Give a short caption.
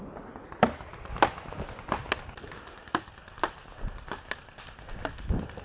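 Paintball markers firing: single sharp pops at uneven gaps.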